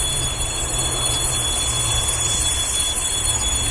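Low, steady rumble of an RA2 and RA1 diesel railbus set approaching from a distance.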